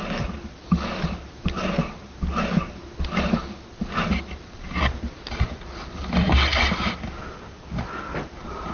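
A paint roller rolled back and forth in a paint tray to load it with paint. It makes a repeated wet rolling, rubbing sound about once every second, with a louder stroke about six and a half seconds in.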